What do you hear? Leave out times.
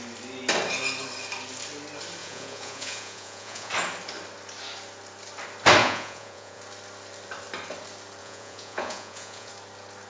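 A bread omelette sizzling in a frying pan on a gas stove.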